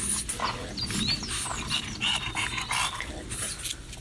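French bulldogs panting close by, with a few short breathy bursts.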